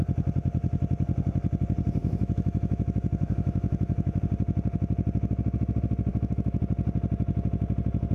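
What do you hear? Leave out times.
Kawasaki Ninja 650R's parallel-twin engine running steadily at low road speed, an even rapid pulse, heard from the bike's own mount.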